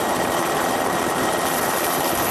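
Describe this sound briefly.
Multirotor drone's motors and propellers running steadily in flight, a constant whine made of several held tones over a rushing hiss, with little deep bass.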